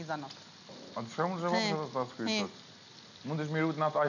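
Food sizzling in a frying pan, an even hiss that runs on under voices talking, which come in about a second in and again near the end.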